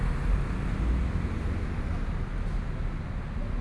Minquan E. Rd., Songshan Dist. - walking on the Road
Walking on the road, Traffic Sound, Binaural recordings, Zoom H4n+ Soundman OKM II